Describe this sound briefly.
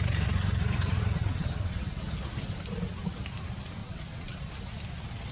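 A vehicle passing on the road.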